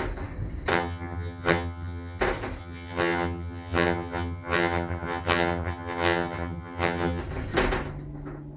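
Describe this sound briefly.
A passenger lift car, built in 2001, travelling upward.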